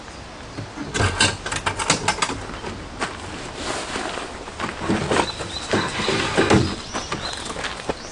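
Camping gear being handled at the open rear door of a Land Rover Defender: rustling of a padded bag and scattered light knocks and clunks. The sharpest knock comes about six and a half seconds in, as a bag is set down on the drop-down table fixed to the inside of the door.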